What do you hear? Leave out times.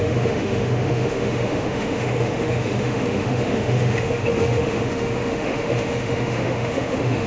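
Water running steadily from a hose into a shallow tub holding a large fish, a continuous pouring and splashing.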